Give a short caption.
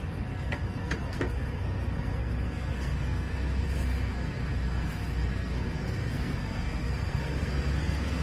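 Backyard chicken coop ambience: many small sharp ticks and taps scattered over a steady low rumble.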